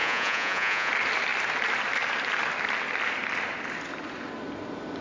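Audience applauding, the clapping dying away about three and a half seconds in and leaving a steady background hum.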